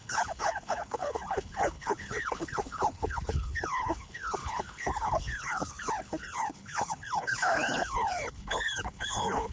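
A litter of young Labrador retriever puppies whimpering and squeaking: many short high cries, rising and falling and overlapping, several a second.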